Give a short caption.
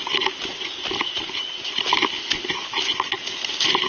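Hiker's footsteps on a mountain trail.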